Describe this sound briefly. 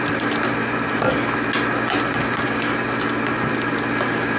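A spatula hand-mixing a thick cream cheese, sour cream and mayonnaise mixture in a bowl: irregular light clicks and scrapes of the spatula against the bowl, over a faint steady hum.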